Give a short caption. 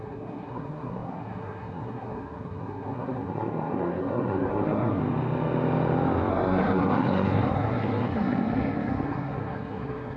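Two motorcycles riding past on the road.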